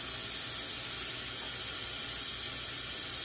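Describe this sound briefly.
Glassworking bench torch burning with a steady hiss while glass rod is held and turned in its flame.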